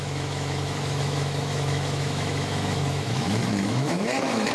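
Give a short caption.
Ferrari 458 Italia's 4.5-litre V8 through an Fi Exhaust valvetronic system with catless downpipe, valves closed. It flares just after starting and settles to a steady idle.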